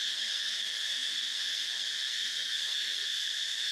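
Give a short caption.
Steady, high-pitched insect chorus.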